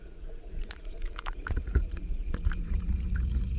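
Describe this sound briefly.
GoPro Hero 3 Black in its waterproof housing going under the aquarium water.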